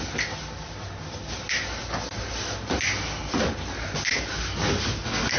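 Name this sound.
finger snapping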